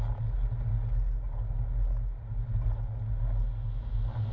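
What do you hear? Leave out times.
Porsche 997 flat-six engine running at a steady low drone while driving, heard from inside the cabin. Tyre hiss from the wet road surface sits beneath it.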